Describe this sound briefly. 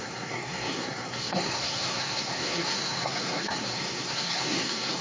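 Female long-tailed macaque screaming.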